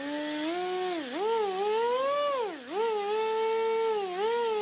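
Small 1806 2400kV brushless motor spinning a 5x4.5 propeller, run up on the bench under throttle. It makes a high whine that starts suddenly, climbs in pitch, drops sharply twice, then holds fairly steady with one smaller dip.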